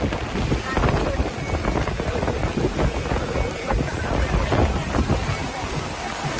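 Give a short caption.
Heavy rain and strong gusting wind in a thunderstorm, the rain pelting a boat's deck and the wind buffeting the microphone in a steady low rumble.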